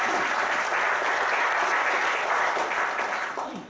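Audience applauding; the applause dies away near the end.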